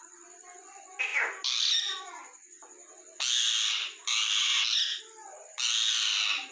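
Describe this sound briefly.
Indian ringneck parakeet squawking.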